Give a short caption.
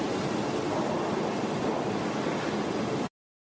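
Steady, loud mechanical noise of a factory paint shop floor.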